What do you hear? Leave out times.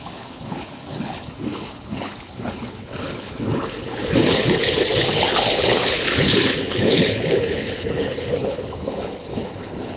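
Perkins 4-107 four-cylinder marine diesel idling, with its cooling water splashing out of the wet exhaust outlet at the stern.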